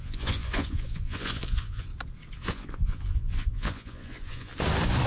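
Irregular crunching and knocking from footsteps and camp gear being handled, with a burst of rustling noise about four and a half seconds in.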